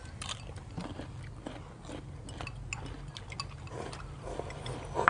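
Chopsticks clicking against porcelain rice bowls and plates, with chewing, during a meal; scattered small clinks, one sharper clink about four and a half seconds in.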